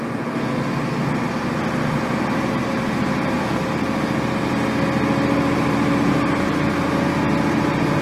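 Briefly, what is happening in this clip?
Inside a 1990 Nissan Diesel RM bus (P-RM81G), its FE6 six-cylinder diesel and gearbox running hard under way with a whine, the bus noted for gear whine and high revving. The note rises slowly.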